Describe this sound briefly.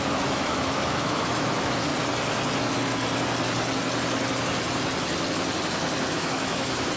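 Antique tractor engines idling steadily, with a dense, even din over them.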